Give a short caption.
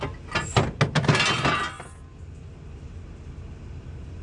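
Scrap being handled and set down in a pickup truck bed: a string of clinks and knocks of metal and glass.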